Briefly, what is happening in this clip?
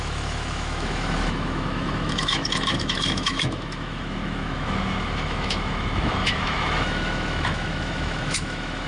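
New Holland T2420 compact tractor's diesel engine idling steadily, with scattered sharp metallic clanks and clicks from the rotary mower being hitched to the three-point linkage.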